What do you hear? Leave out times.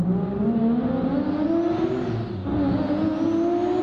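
Turbocharged three-rotor rotary engine of a Mazda RX-7 at full throttle.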